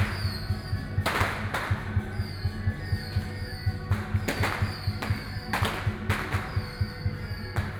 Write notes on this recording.
Firework, Traditional temple festivals, Binaural recordings, Sony PCM D50 + Soundman OKM II, ( Sound and Taiwan - Taiwan SoundMap project / SoundMap20121115-3 )